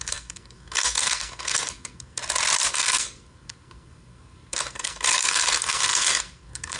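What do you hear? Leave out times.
Sengso Yufeng 3x3 speedcube being turned fast in a speedsolve.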